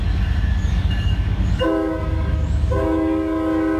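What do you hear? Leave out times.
CN 2239, a GE ES44AC freight locomotive, coming up to a grade crossing: its engine and wheels rumble low and heavy.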